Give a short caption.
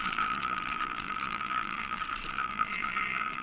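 ATV engine running steadily while riding slowly along a dirt trail, picked up by a camera mounted on the machine's front.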